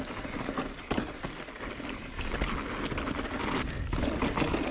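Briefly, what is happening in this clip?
Mountain bike rolling fast down a loose dirt trail: steady tyre noise on the dirt with many sharp clicks and rattles from the bike jolting over the ground, and wind rushing on the microphone.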